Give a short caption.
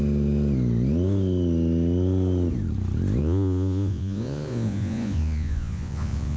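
Motorcycle engine being ridden, its pitch rising and falling again and again under throttle.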